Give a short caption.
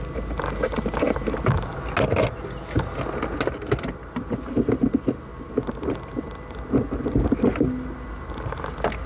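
Inside a car: a steady low hum.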